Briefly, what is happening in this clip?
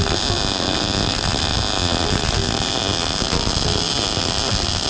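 MIG welding arc crackling steadily as a continuous bead is laid on a steel suspension bracket.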